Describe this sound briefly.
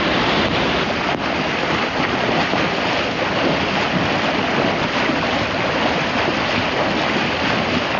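Steady rushing wash of floodwater and storm noise, with wind buffeting the microphone.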